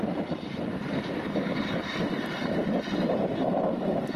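Tractor engine running steadily as the tractor works across a grass field, a continuous rumbling drone with no breaks.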